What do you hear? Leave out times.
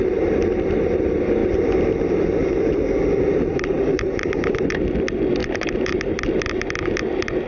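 Loud, steady wind noise buffeting a GoPro action camera's microphone on a road bicycle at racing speed, with road rumble underneath.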